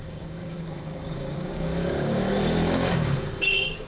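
A motor vehicle passing by, its engine hum and road noise swelling to a peak about three seconds in and then fading. A short, high-pitched beep sounds near the end.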